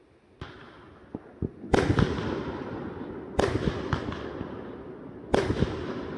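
Aerial fireworks going off: a sharp pop under a second in, then loud bangs about two, three and a half and five and a half seconds in, with a smaller one between. Each bang trails off in a long crackling echo.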